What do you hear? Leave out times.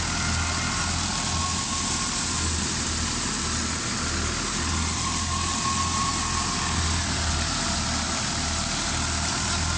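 Tractor-driven wheat thresher running steadily.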